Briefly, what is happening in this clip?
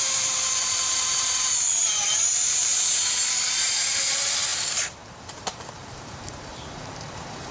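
Cordless drill boring a hole into the old handle stub wedged in the eye of a sledgehammer head.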